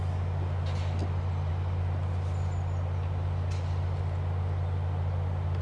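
A steady low mechanical hum, with a few faint ticks and a couple of short, high chirps.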